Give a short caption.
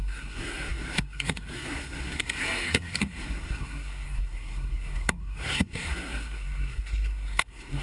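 Off-road dirt bike engine revving up and down as it is ridden hard along a rough trail, over heavy wind rumble on the microphone and sharp knocks from the bumps.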